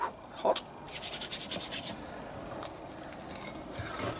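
Crisp, freshly grilled panini crust crackling and rasping as it is handled and pulled apart by hand. There are a couple of light knocks in the first second, then a dense crackling rasp lasting about a second, with more crackle building near the end.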